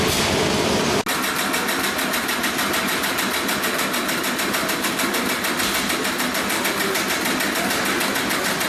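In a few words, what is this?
stationary engine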